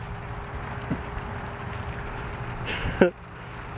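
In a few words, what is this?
ambient noise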